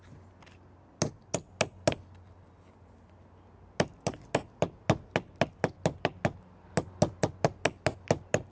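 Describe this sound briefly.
A hand-held piece of milky quartz striking a quahog shell held on a granite stone, chipping the shell into smaller pieces.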